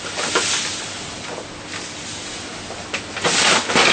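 Epsom salt hissing faintly as it pours from a plastic bag into a bowl, then the plastic bag rustling loudly for the last second as it is handled.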